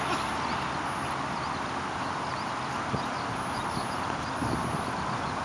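Footsteps on a packed dirt field, a person walking with a dog at heel, coming in from about halfway through over a steady outdoor background hiss.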